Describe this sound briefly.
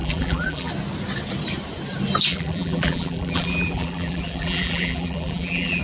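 Birds calling in a walk-through aviary: scattered short chirps and whistled notes at several pitches.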